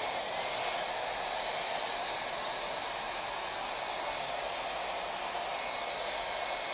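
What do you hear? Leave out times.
Hand-held hair dryer blowing steadily during a blow-dry.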